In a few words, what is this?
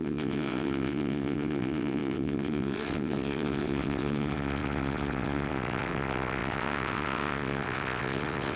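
race car engine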